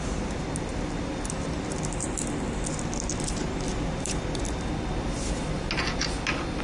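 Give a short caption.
Small metal clinks and clicks of bolts and washers being handled and fitted by hand into a steel handle tube.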